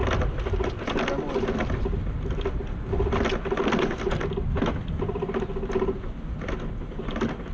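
Irregular light clicking and rattling, most likely from a bicycle rolling along a paved path, over a low rumble. The clicks cluster most loudly about halfway through, and a faint hum comes and goes.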